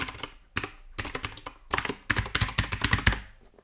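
Typing on a computer keyboard: quick runs of keystrokes with short pauses between them, stopping shortly before the end.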